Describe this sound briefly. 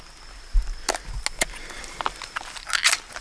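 A tin can being opened by hand among soft rustling: a dull knock, a few sharp clicks.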